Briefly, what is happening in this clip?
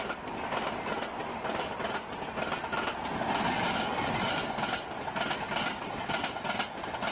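EMD WDP4D diesel locomotive, with its two-stroke EMD engine, approaching at speed.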